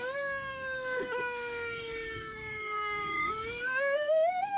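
Siren wailing: one steady, penetrating tone that sinks slowly in pitch for about three seconds, then climbs steeply near the end.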